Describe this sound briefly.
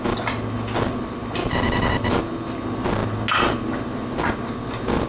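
Close-miked wet chewing of a mouthful of baked mostaccioli pasta.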